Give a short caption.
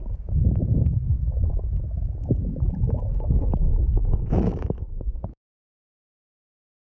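Water heard through a submerged action camera.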